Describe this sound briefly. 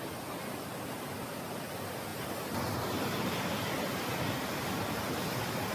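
White-water mountain river rushing over rocks.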